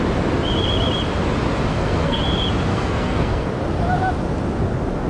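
Steady rushing of a fast, rocky mountain river in white-water flow. Two short high-pitched tones sound within the first three seconds.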